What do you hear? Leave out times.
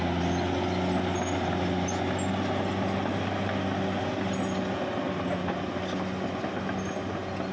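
Caterpillar D6R XL bulldozer's diesel engine running steadily under load while it pushes dirt.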